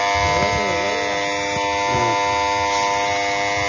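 Well's electric water-pump motor running, a steady buzzing hum made of several constant tones.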